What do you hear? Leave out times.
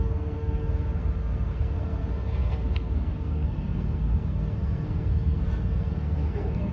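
Low steady rumble of vehicle engines running in the background, with scattered faint clicks and knocks.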